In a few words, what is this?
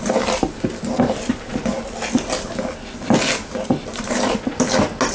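whisk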